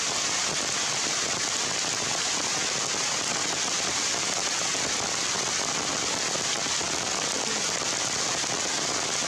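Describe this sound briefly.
Heavy rain falling steadily: a loud, even hiss with no breaks or changes.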